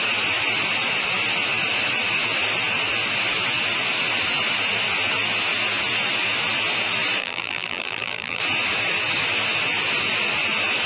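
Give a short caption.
Sonerai I light airplane in flight, heard from inside its small cockpit: a steady, hissy drone of engine and rushing air that does not change.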